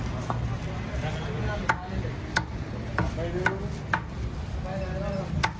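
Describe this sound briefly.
Heavy steel cleaver chopping a country chicken into pieces on a round wooden chopping block.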